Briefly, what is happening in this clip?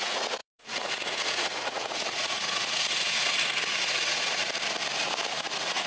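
Modified pulling tractors' engines running flat out under load while pulling the sled.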